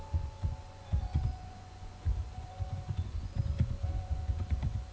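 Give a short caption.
Typing on a computer keyboard.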